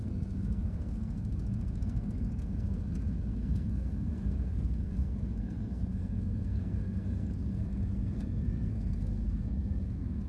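Inside the cabin of an Airbus A380-800 on its take-off roll: a steady deep rumble from the engines and the wheels on the runway, with a faint whine slowly rising in pitch as the aircraft gathers speed.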